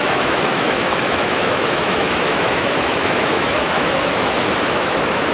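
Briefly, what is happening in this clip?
Muddy floodwater of a swollen river rushing and churning over a broken bank, a steady unbroken rush of water.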